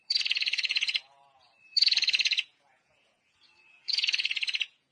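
Female prinia (prenjak) giving its rapid, dry chattering trill three times, each burst under a second long and made of fast ticking notes, with a short thin note before the bursts and fainter lower calls in the gaps.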